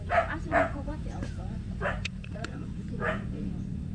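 A dog barking a few short barks, spread out over a few seconds.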